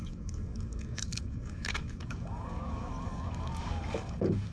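Small metallic clicks and rattles of a fish lip-grip tool and jig as a small catfish is handled and unhooked. A faint steady hum runs through the middle, and there is one short thud near the end.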